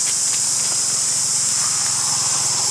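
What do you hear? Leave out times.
Steady, high-pitched drone of an insect chorus, with a few faint clicks.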